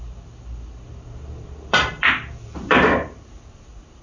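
A pool shot: the cue tip strikes the cue ball about two seconds in, then a sharp ringing click of the cue ball hitting an object ball. About a second later comes a louder knock with a short rattle as a ball hits a cushion or drops into a pocket.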